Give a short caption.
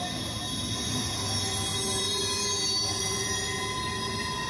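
Container freight train rolling past, its wheels squealing in several steady high-pitched tones over a continuous low rumble.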